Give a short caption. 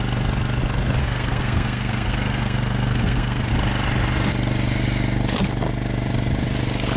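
A boat engine running steadily with a low, even hum, with brief voices calling out now and then and a few sharp knocks.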